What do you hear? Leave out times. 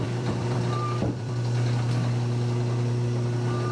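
Flour mill machinery running, with the wooden bolter turning.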